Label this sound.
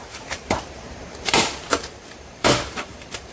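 wood striking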